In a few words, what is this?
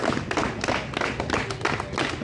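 hand clapping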